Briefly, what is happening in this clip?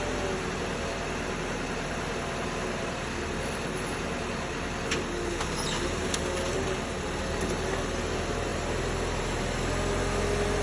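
Forklift engine running under load while the mast lifts a stack of lumber. Its pitch rises and falls.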